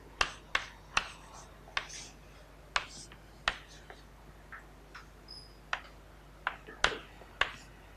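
Chalk tapping and scratching on a chalkboard as lines and letters are drawn: sharp, short taps at irregular intervals, roughly one or two a second, over a low steady hum.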